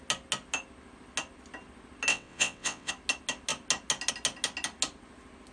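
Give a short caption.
Hand tools working metal on a wheel hub clamped in a bench vise.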